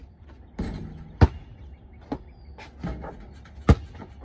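Basketball bouncing off hard ground: a handful of sharp, irregular bounces. The loudest come about one and a half seconds and four seconds in, with softer thuds between.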